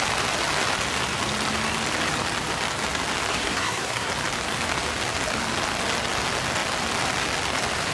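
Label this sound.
rain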